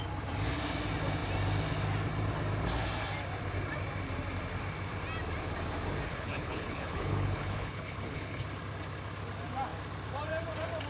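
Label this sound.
truck engine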